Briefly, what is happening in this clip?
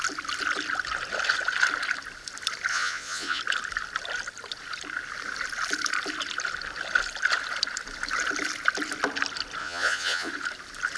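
Water trickling and splashing as a double-bladed paddle strokes through calm lake water and drips off the blades, with a couple of short knocks about a third and half way through.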